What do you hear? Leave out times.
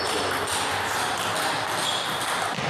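Table tennis balls clicking, sharp short hits of ball on bat and table scattered through a hall's steady background noise.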